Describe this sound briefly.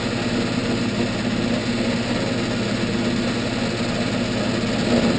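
Vertical milling machine running, its spindle motor giving a steady low hum with an even mechanical whir over it.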